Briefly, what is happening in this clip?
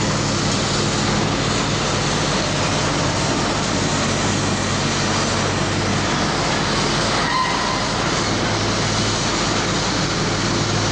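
Heavy demolition excavators' diesel engines running with a steady drone, the low note shifting a couple of times. Continuous rumbling and grinding of concrete being broken up runs under it.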